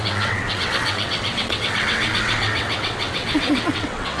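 Insects chirping in a rapid, even pulse of about nine chirps a second, over a steady low hum, with a brief low call near the end.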